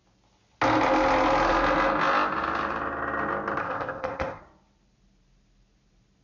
Wooden door squeak 2
Fieldrecording of a wooden bathroom door squeaking. Recorded using iPhone SE internal microphone
close, Door, open, Squeak, Wooden